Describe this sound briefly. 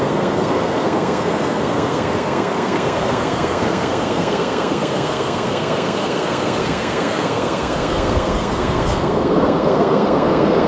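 Shallow river flowing fast over a stony riffle: a steady rushing of water.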